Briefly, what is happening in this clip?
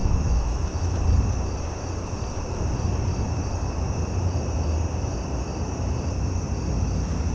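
A steady chorus of crickets trilling continuously, over a low background rumble.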